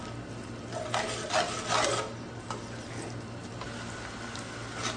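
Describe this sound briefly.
Spatula stirring sweet vermicelli and sugar in a metal pan.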